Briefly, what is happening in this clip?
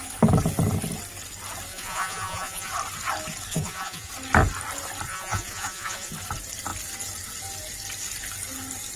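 Butter and sugar bubbling and sizzling in a nonstick frying pan as they cook toward caramel, stirred with a silicone spatula. The steady crackling hiss grows slightly louder, with a few knocks and scrapes of the spatula against the pan.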